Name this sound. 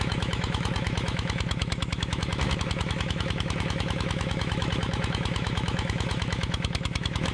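diesel engine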